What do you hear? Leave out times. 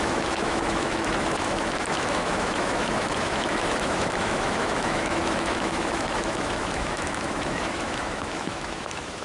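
Heavy monsoon rain falling on rainforest foliage.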